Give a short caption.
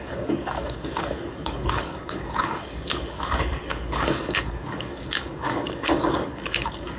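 A person chewing crunchy gingerbread cookies, with many small, sharp crunches coming in clusters.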